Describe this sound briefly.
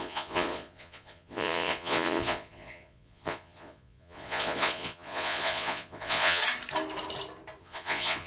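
Small plastic toys clattering as they tumble in and out of the tipping bed of a wooden toy dump truck, with knocks of the wooden bed. Several bursts of clatter come and go.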